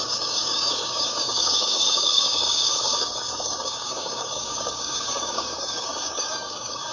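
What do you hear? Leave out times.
Steady rushing street noise from a roadside video of a bus, played back through a phone's small speaker.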